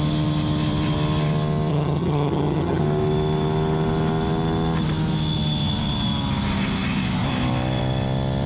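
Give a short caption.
Pit bike's single-cylinder four-stroke engine at race pace: its note repeatedly climbs under hard acceleration and drops sharply at gear changes and when rolling off the throttle into corners.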